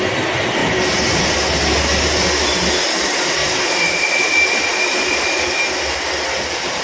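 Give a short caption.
Milling machine running and cutting gear teeth in a metal blank.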